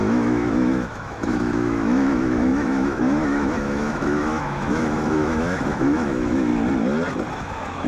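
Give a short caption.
KTM enduro motorcycle engine under way off-road, its revs rising and falling again and again with the throttle.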